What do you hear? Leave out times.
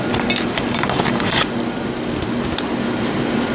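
Hampton Bay Genoa ceiling fan running on high, with a soft, steady whoosh of moving air and no audible motor noise.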